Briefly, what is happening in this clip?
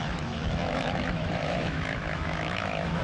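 Motocross dirt bike engine revving, its pitch rising and falling as the rider works the throttle through the turns.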